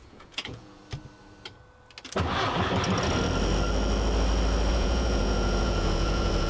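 A few light clicks, then the VW/Audi 1.8T inline-four turbo engine starts with a sudden jump in level about two seconds in and settles into a steady idle.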